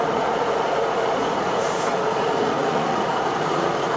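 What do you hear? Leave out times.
Class 150 Sprinter diesel multiple unit moving along the platform, its underfloor diesel engines running with a steady drone.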